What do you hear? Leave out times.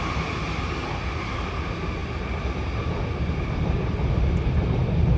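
Double-deck electric suburban train passing close.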